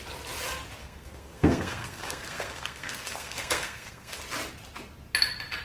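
3/4-inch black steel pipe fittings handled by hand during assembly: light handling noise, a knock about one and a half seconds in, and a sharp metallic clink with a brief ring about five seconds in.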